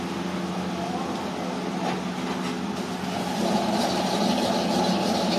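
Rice stir-fried in a steel wok over a gas burner, under a steady mechanical hum from the overhead extractor fan and burner. About three and a half seconds in, as the wok is tossed, sizzling and the metal ladle scraping and clanking against the wok grow louder.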